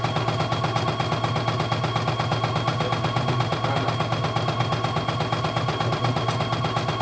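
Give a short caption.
CNY E900 portable computerized embroidery machine stitching a design: a fast, steady rattle of needle strokes over the hum of its motor.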